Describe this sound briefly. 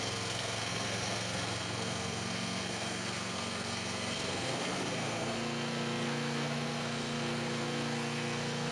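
Stanley CH7 chipper shredder's 270 cc single-cylinder engine running on its first start, turning the heavy flywheel.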